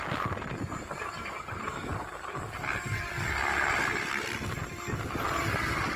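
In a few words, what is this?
RC helicopter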